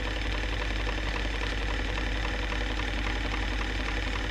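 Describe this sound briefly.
Home-movie film projector running: a steady motor whir with a rapid, even clatter from the film transport over a constant low hum.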